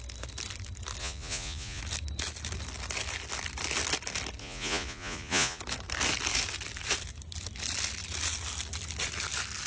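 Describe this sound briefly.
Thin printed plastic wrapper crinkling and tearing, in irregular rustling crackles, as it is peeled by hand off a spool of kite string.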